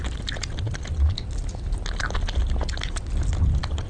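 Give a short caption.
Close-miked ASMR eating sounds: chewing and biting into spicy whole chicken, with frequent small clicks and ticks.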